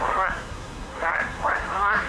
Königsheide, Berlin - frogs, wind, night ambience
late night visit at the frog pond, fresh wind in the trees
(SD702, Audio Technica BP4025)